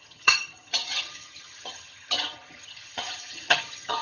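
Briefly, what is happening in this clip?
A metal fork clinks and scrapes repeatedly against a wok while garlic, dried anchovies and shrimp paste fry in hot oil, with a steady sizzle underneath.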